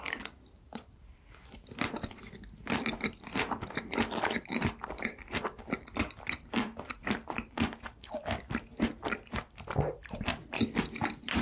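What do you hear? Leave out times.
Close-miked chewing and crunching of mint chocolate ice cream cake and a chocolate cookie ice cream sandwich: many sharp crunches in quick succession, with a few short pauses between mouthfuls.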